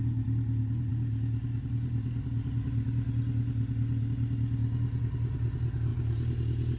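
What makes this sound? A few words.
motorcycle engine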